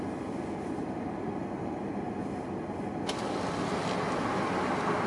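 Car engine idling, heard from inside the cabin: a steady low rumble, joined about three seconds in by a brighter hiss.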